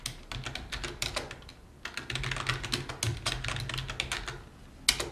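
Typing on a computer keyboard: two runs of rapid keystrokes with a short pause between them, then one louder single keystroke near the end.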